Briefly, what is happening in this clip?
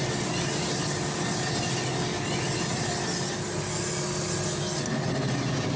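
Kitchen knife blades being ground on motor-driven wheels.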